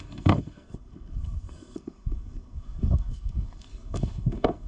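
Handling noise aboard a kayak: irregular low thumps and knocks with a few sharper clicks, as a small bass is brought aboard on the line.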